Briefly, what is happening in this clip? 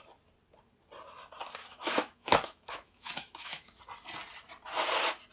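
A white cardboard mailer box and its packing being handled and opened by hand: several short rustling and scraping noises.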